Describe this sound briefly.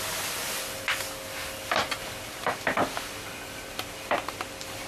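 Stiff paper shopping bag crackling and rustling as a cat shifts and paws about inside it.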